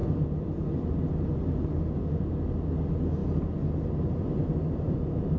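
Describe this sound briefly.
Steady cabin noise of an Airbus A320 in flight: an even, low drone of the engines and airflow with a faint steady hum, unchanging throughout.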